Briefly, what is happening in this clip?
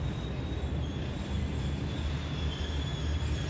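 Passenger train coaches rolling slowly along a loop line: a steady low rumble.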